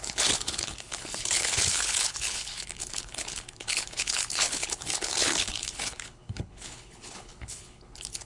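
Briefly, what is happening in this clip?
Foil trading-card pack wrapper being torn open and crinkled by hand: a dense run of crackling rustles.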